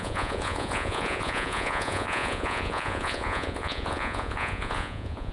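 Audience clapping, heard as a scatter of separate sharp claps rather than a dense roar, that dies away about five seconds in.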